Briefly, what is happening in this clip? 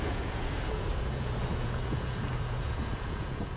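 Toyota FJ Cruiser driving steadily along a dirt and gravel track, heard close to the front wheel: a constant rush of tyres rolling over gravel and wind over a steady low engine hum.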